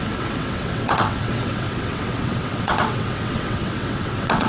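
Computer mouse button clicks: three faint quick pairs of clicks, each like a double-click, about two seconds apart, over a low steady hum.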